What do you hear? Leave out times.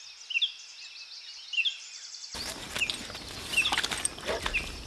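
Forest ambience of small songbirds chirping and calling over and over.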